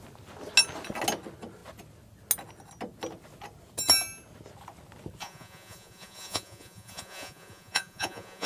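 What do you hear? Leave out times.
Hand wrench working the bottom mounting nut off a semi truck's rear shock absorber: a run of irregular metallic clicks and clinks, some much sharper and louder than the rest.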